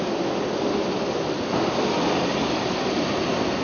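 Steady rushing noise of heavy rain, with a Keihan 8000 series train rolling slowly into the platform.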